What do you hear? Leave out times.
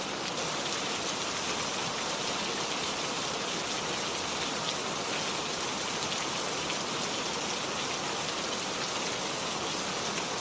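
Steady rain falling: an even hiss of rain with an occasional sharper drop hit.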